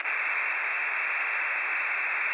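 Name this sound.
radio static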